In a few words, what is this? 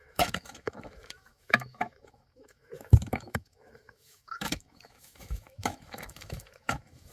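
tools on rock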